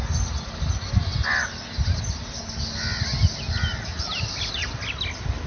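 Crows cawing a few times over a low wind rumble on the microphone, with a sharp knock near the end.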